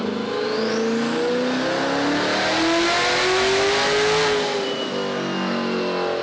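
Twin-turbo C8 Corvette V8 making a full-throttle pull on a chassis dyno. The engine note climbs steadily for about four and a half seconds with a rising turbo whine, then falls as the throttle closes and the revs drop, while a high turbo whistle lingers as it winds down.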